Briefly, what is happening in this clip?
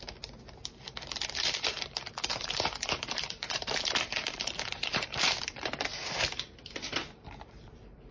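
Hands unboxing a taped cardboard parcel and pulling a thin clear plastic wrap off a product box.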